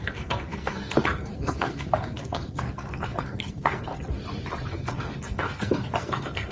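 A Rottweiler eating a soft mash of rice and paneer from a bowl, its jaws and tongue smacking in many small, irregular clicks.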